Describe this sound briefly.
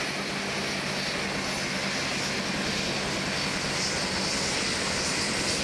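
Several Bell AH-1 Cobra and UH-1 Huey helicopters running on the ground with rotors turning: a steady turbine whine over the low drone of the rotors.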